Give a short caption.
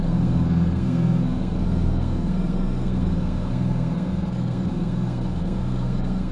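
Cessna 421 twin piston engines and propellers heard inside the cabin, a steady low drone with a slow, regular throb, during the final approach and landing.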